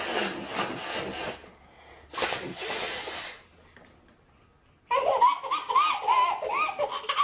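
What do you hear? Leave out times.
Babies laughing.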